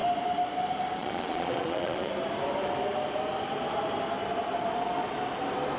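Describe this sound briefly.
Electric commuter train departing an underground station: its traction motors whine, the tones climbing in pitch in several steps as it accelerates away, over the rumble of the wheels, all echoing off the tunnel walls.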